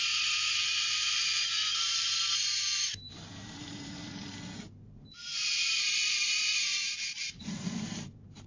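Small electric motors and plastic gears of a Lego Technic remote-controlled car whining as it drives, in two long stretches. Between them comes a quieter, lower motor hum, and there are a few short clicks near the end.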